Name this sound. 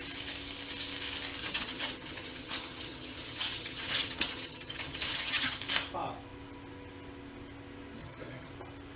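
welding arc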